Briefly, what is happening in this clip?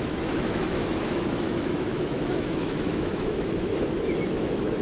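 Steady rush of wind on the microphone and surf.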